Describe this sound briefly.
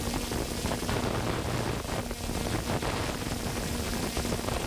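3DR Solo quadcopter's motors and propellers running steadily in a hover: a constant whine over wind rush, heard from the camera carried on the drone.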